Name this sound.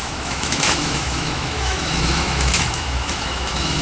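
baby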